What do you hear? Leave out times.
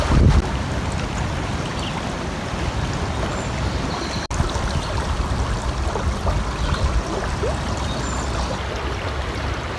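Shallow creek water with a strong current rushing over stones and around driftwood, a steady bubbling and gurgling.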